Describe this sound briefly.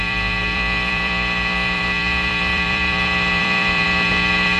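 Steady electrical hum with a stack of even overtones, slowly getting louder.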